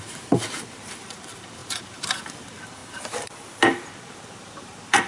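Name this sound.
wood knocking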